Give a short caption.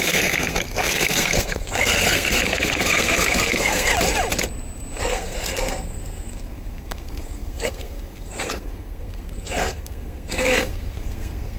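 Small electric RC crawler driving through snow: motor and gear whine mixed with snow scraping under the tyres or tracks.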